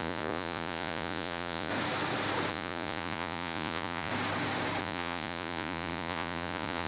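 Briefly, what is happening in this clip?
Blended spice paste sizzling and bubbling steadily in a wok.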